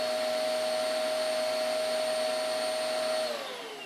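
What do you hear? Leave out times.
Hoover Eco G Turbo Power bagless upright vacuum cleaner running at full speed with a steady whine, not a high-pitched scream.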